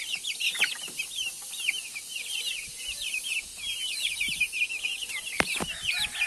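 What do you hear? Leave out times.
A pen full of young Rhode Island Red chicks and pullets peeping nonstop in dense, high-pitched chirps.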